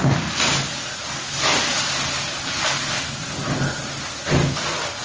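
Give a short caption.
A soap-soaked sponge being squeezed and rubbed in thick dish-soap suds, wet squishing of foam and water in uneven strokes. Several squeezes stand out louder.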